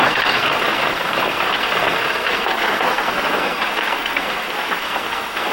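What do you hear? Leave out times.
Horse-drawn wagon rolling away.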